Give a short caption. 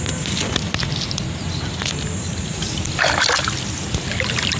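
Water sloshing and splashing as a man wades through waist-deep floodwater setting a gill net.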